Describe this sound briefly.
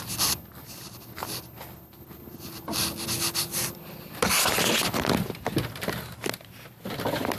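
Handling noise from a camera being carried and moved about: rubbing and scattered knocks against the microphone.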